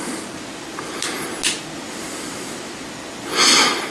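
Two sharp clicks about a second in, less than half a second apart: the switch of a UV curing flashlight being pressed on. Near the end, a short breath-like hiss.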